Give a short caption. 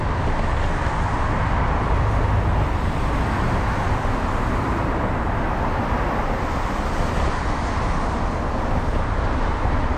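Steady city street traffic: cars and taxis driving past on a wet multi-lane road, with a continuous low rumble.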